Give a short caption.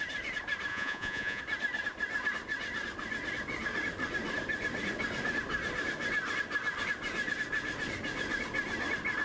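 Sardinian narrow-gauge 2-6-2T steam locomotive working hard on a steep climb, heard from the train: rapid exhaust beats over the running noise, with a steady high-pitched tone throughout.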